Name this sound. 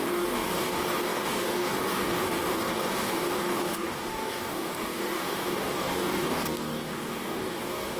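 machine hum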